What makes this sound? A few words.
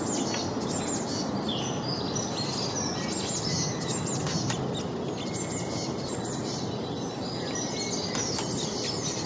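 songbird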